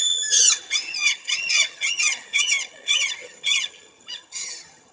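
A gull giving a series of loud yelping calls, about two a second, the first one longest, growing fainter and dying away after about four seconds.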